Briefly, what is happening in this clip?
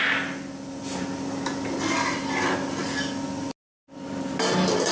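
Steel ladle stirring and scraping in an aluminium pot of dal.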